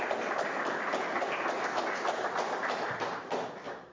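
Audience applauding: many hands clapping at once, dying away near the end.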